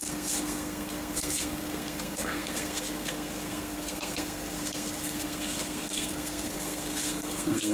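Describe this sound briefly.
Masking tape crackling and clicking in scattered small bursts as it is wrapped and pressed by hand onto a plastic model part, over a steady low hum.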